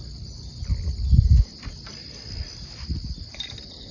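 A steady high-pitched insect chorus, with a brief low rumble on the microphone about a second in.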